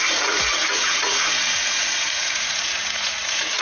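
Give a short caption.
Onions frying in oil in a pressure cooker, stirred with a metal ladle: repeated knocks and scrapes of the ladle against the pot, which rings faintly.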